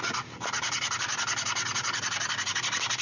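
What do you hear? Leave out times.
Sandpaper rubbed by hand over a thin plywood panel in fast back-and-forth strokes, a dry scratchy rasp that stops briefly a few times.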